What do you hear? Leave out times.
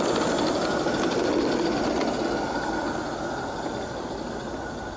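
Roundhouse Lady Anne live steam locomotive and its coaches running past on garden-railway track, the steam hiss and wheel clatter fading as the train moves away.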